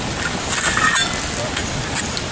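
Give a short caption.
A metal spoon scraping and clinking against the metal lid of an MSR Seagull cookpot, used as a frying pan, as a fried egg is worked loose: a few short scrapes and clicks.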